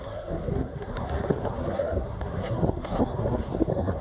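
Longboard wheels rolling on a concrete parking deck, a steady rumble with a few sharp clicks, with wind buffeting the microphone.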